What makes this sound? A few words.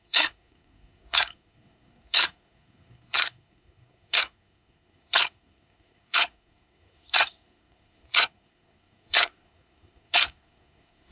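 clock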